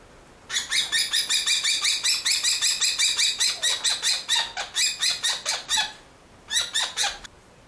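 Kestrel calling: a fast, even run of sharp, high-pitched calls, about six a second, lasting some five seconds, then a shorter run after a brief pause.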